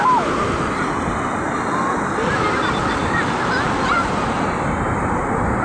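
Ocean surf breaking and washing up a sandy beach as a steady rush. A loud wavering high-pitched cry comes right at the start, followed by a few fainter short cries.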